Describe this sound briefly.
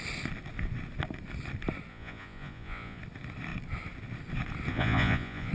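Skis swishing through deep powder snow in a run of turns, an uneven rushing that swells and fades, with scattered sharp clicks and knocks.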